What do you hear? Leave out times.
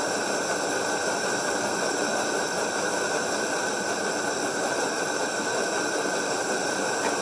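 Coleman pressurized gas lantern burning with a steady hiss, broken a few times by short clicks.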